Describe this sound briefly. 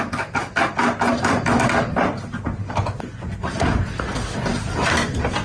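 Hands working the metal drive tray and its screws out of a Macintosh II case: runs of rapid small clicks and rattles.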